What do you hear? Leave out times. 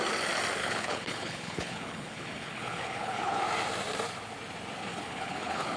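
Skateboard wheels rolling on rough asphalt: a steady rumble that swells and eases a few times.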